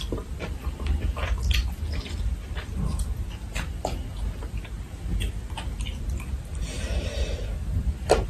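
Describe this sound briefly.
Close-miked wet chewing of a mouthful of food.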